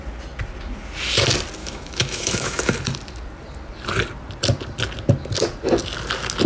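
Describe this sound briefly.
Hands pressing and kneading iceberg slime.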